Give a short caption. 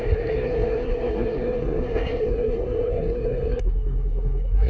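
Exhaust of a Jaguar F-Type R's supercharged 5.0 V8, heard right at the tailpipes while driving. The engine note rises and falls repeatedly through acceleration and gear changes.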